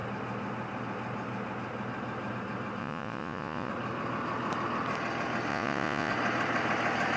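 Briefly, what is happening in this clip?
Cummins 5.9-litre inline-six turbo diesel of a 2000 Dodge 3500 truck idling steadily.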